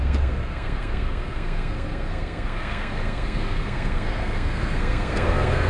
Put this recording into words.
Walking through the old neighborhoods, Market, Fair, The crowd gathered on the street, Voice chat, Traffic Sound, Binaural recording, Zoom H6+ Soundman OKM II